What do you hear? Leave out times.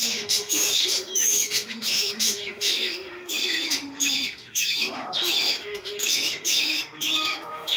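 A flock of budgerigars chattering and squawking in a constant stream of rapid short calls.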